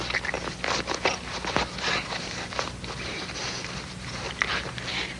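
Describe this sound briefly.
A woman chewing a stiff, dried skin boot to soften it: irregular crunching, crackling bites.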